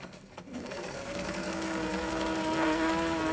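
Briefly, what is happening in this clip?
Electric sewing machine running.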